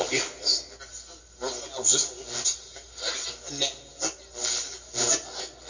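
Ghost box app on a tablet, played through a small amplified speaker, putting out choppy, rapidly switching fragments of voice-like sound and noise. The investigator takes these fragments for spirits answering him.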